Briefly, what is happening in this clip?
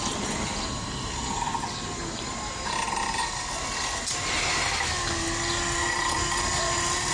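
Cheap remote-controlled sliding-gate opener with a cable drum.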